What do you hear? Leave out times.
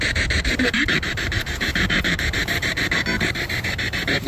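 Spirit box sweeping through radio stations: continuous hissing static chopped by rapid, evenly spaced clicks.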